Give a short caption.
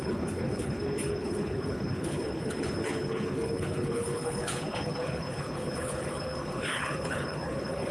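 Jerusalem Light Rail tram running between stops, heard from inside the car: a steady rumble of wheels on rails.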